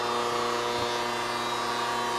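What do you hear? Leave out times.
Steady electric hum of a Chevalier FSG-1228AD surface grinder standing powered up, its motors running: one constant tone with several overtones, unchanging in level.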